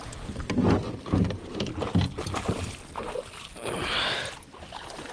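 Knocks and clatter against a plastic kayak as the landing net is grabbed. About three and a half seconds in comes a splash of water as the net goes in after a hooked bass.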